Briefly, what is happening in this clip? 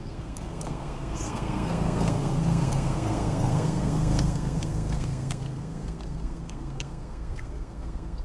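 Someone sucking cooked river snails out of their shells and chewing them, with wet sucking and chewing noises and a few sharp clicks.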